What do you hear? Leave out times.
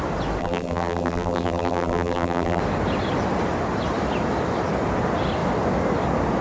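Steady outdoor background noise, like distant traffic, with faint short chirps, likely small birds, high above it.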